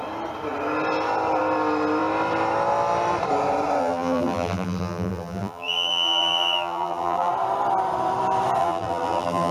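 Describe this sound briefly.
Rally cars at full speed on a gravel stage, heard in several separate passes: engines revving hard, the pitch climbing and dropping with each gear change and lift.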